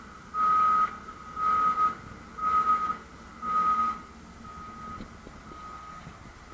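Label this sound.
backup beeper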